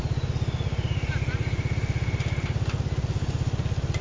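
Motorcycle engine running steadily at low cruising speed, its exhaust pulsing quickly and evenly.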